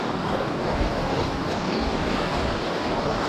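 Small waves washing in and swirling among rocks on a rocky shore, a steady hiss of surf.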